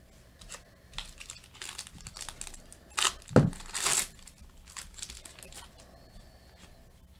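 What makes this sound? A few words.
foil wrapper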